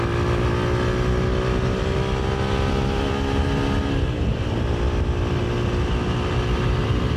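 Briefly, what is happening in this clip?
Motorcycle engine under hard throttle at highway speed.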